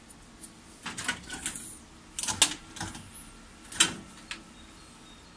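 A run of sharp clicks and clacks from hand tools and wires being handled, most likely wire cutters snipping a crimped terminal off a wire. The loudest clicks come a little under two and a half seconds in and about three and a half seconds in.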